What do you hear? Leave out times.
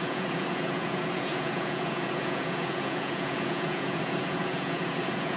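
A machine's steady hum with a low hiss and a few constant tones. It does not change, and it has no rhythm.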